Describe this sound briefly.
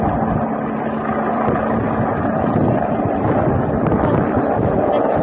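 Helicopter turbine and rotor noise with wind buffeting the microphone.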